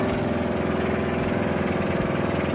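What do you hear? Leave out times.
Outrigger boat's engine running steadily at cruising speed.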